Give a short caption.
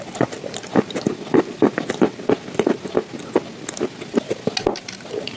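A person biting and chewing crumbly shortbread cookie with paste.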